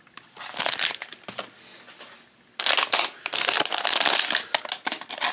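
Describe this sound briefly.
Shiny foil blind-bag packet crinkling as it is handled and torn open.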